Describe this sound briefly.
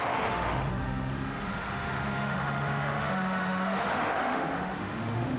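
Several cars drive past one after another, their engines revving again and again in rising and falling sweeps.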